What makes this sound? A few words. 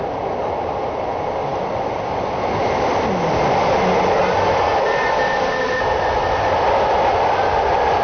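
train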